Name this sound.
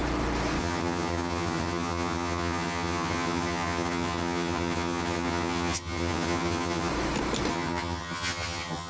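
car engine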